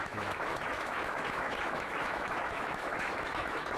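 Audience applauding steadily: many hands clapping together in a dense, sustained wash.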